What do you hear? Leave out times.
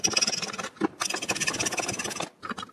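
Screwdriver turning the mounting screws of a CPU cooler on a motherboard: a few separate knocks and clicks of handling.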